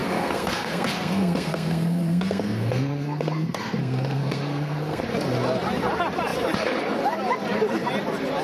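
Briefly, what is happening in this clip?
Subaru Impreza rally car's flat-four engine revving hard on a gravel stage, its pitch climbing and dropping again and again through gear changes as it approaches and goes by, with sharp cracks now and then.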